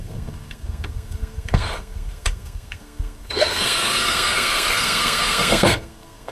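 A few handling clicks and taps, then about three and a half seconds in a Black & Decker cordless drill spins up with a quick rising whine. It runs steadily for about two and a half seconds, driving a screw through the metal mount plate into the camper wall, and stops with a sharp knock.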